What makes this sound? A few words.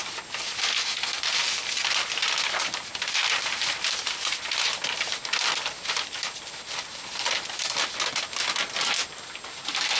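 puppy claws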